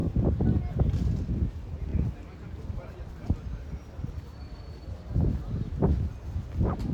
Soundscapes > Nature
AMBPark ambience park day DOI FCS2
an afternoon in the park